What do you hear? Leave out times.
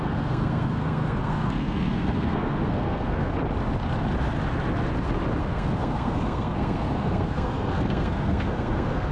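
A motorcycle being ridden, heard from the rider's mic: steady engine drone mixed with wind noise, with no change in pace.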